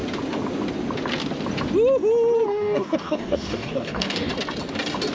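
Funfair din: many voices over a steady rumble of rides, with one loud drawn-out shout about two seconds in.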